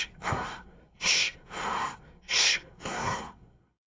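A woman's breathless, wheezing laughter: three loud gasping breaths, each followed by a softer one, with no words.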